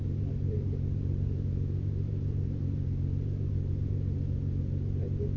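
Nissan GT-R R35's twin-turbo V6 engine running steadily, heard as an even low hum inside the cabin.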